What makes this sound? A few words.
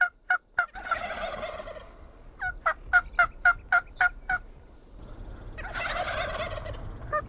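turkey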